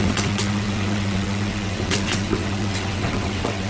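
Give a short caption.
Steady low electrical hum from a running kitchen appliance.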